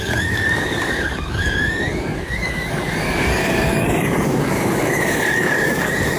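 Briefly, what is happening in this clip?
Brushless motor of a Team Associated Rival MT8 1/8-scale RC monster truck on a 6S battery whining, the pitch rising and falling with the throttle over the rush of the tyres on the ground.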